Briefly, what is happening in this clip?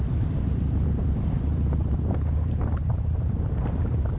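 Harley-Davidson touring motorcycle's V-twin engine running while riding, heard from the rider's seat with steady wind noise on the microphone.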